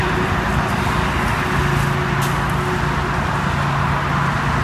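A steady low mechanical hum with a constant pitch over faint outdoor background noise; a higher steady tone fades out about halfway through.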